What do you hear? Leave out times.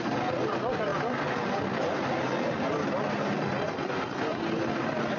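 Several Concept2 air-resistance rowing machines being rowed at once, their flywheel fans making a steady whir, under a background of many people's voices.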